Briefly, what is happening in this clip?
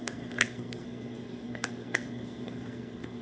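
Scattered small clicks and taps of hands handling a blue glass supplement bottle: pulling the cotton wad out of its neck and fitting the cap.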